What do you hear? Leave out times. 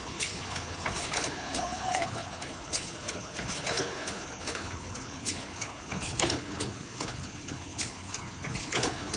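Automatic paper cake-cup forming machine running.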